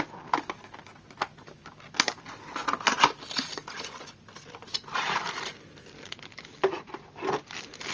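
Hands handling a cardboard box, with scattered light knocks and rustles, then a clear plastic bag crinkling more steadily near the end as it is lifted out.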